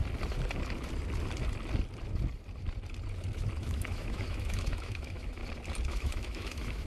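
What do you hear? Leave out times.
Wind buffeting an action camera's microphone as a mountain bike rides over a rough stony track, with the tyres crunching on gravel and the bike rattling over stones.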